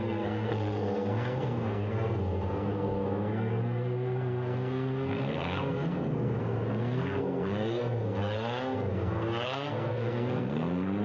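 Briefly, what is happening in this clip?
Several front-wheel-drive stock cars racing on a dirt track, their engines revving up and down over and over, with several engine pitches overlapping.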